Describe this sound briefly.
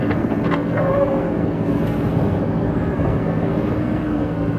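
Diesel engines of a JCB 3DX backhoe loader and a Mahindra tractor running steadily as the backhoe digs soil and loads the trolley.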